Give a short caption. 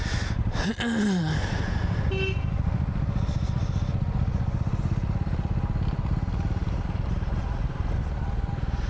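Yamaha MT-15's single-cylinder engine running at low road speed on a rough, broken road, heard from on the motorcycle.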